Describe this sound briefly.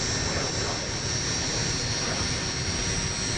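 Fouga CM.170 Magister jet trainer's twin Turbomeca Marboré turbojets as the jet flies its display overhead.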